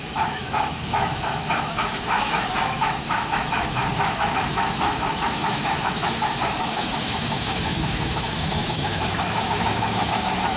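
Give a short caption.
Miniature steam locomotives working a passenger train: rhythmic exhaust chuffs and hissing steam. The sound grows steadily louder as the train comes closer, ending in a loud steady hiss as it runs past.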